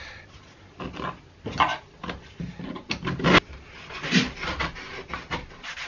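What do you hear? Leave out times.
A shoe last being sanded by hand with a sanding block: irregular rubbing strokes, some louder and some faster, with short pauses between them.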